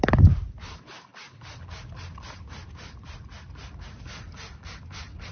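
A trigger spray bottle of 409 cleaner being pumped quickly, about four sprays a second, each a short hiss of liquid onto a part on concrete. A single thump comes just under half a second in.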